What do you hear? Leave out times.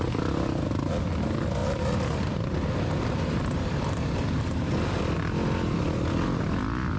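Trail motorcycle engines running and revving, several at once, their pitches overlapping and rising and falling.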